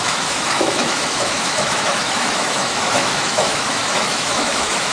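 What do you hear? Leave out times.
Heavy, stormy rain falling as a steady, even hiss, with no let-up.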